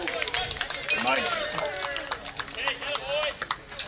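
Baseball game sound: several voices calling out and shouting from around the field and dugout, mixed with scattered sharp hand claps.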